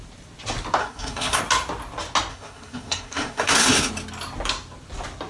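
Four-slice stainless steel toaster popping up, its spring-loaded carriage releasing with a sharp metallic clunk a little before three and a half seconds in: the toasting cycle has finished. Lighter clicks and rustles come before it.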